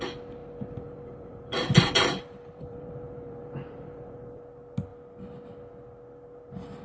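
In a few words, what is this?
room tone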